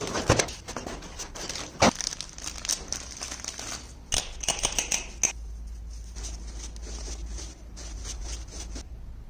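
Cardboard packaging being handled and opened by gloved hands: crinkling, tearing and sharp clacks, the loudest in a cluster between about four and five and a half seconds in. Then a softer rustling as a tuft of plumber's hemp is teased apart, which stops about eight and a half seconds in.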